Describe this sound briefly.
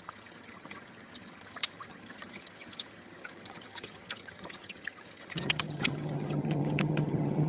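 Rain falling and dripping on wet wood and plants, heard as many sharp separate drops over a steady patter.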